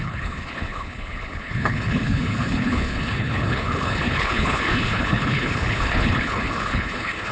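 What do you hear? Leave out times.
Sea waves washing and breaking against rocks right below, with wind buffeting the microphone.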